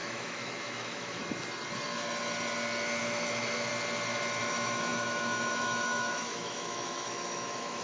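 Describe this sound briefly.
Outdoor condensing unit of a central air conditioner running: a steady whir from the condenser fan with the compressor's hum and several steady tones under it. A few short knocks sound over it.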